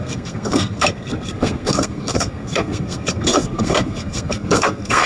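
Metal spoon scraping and stirring a dry, coarse mixture of ground coriander, dry fruit and powdered sugar around a metal kadhai: irregular rasping strokes, two or three a second.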